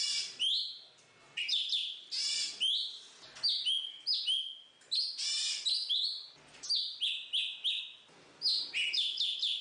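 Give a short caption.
Golden-fronted leafbird singing to call its flock.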